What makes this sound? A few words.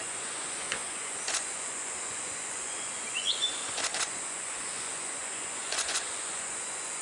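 forest ambience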